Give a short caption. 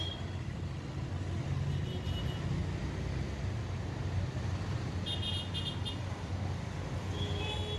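Steady road traffic of motorcycles and cars passing, with a constant low rumble. Vehicle horns toot several times.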